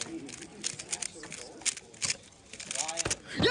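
Quick clicking of a 3x3 speedcube's layers being turned through a solve of just under four seconds, ending in a loud high-pitched excited cry as the cube is set down.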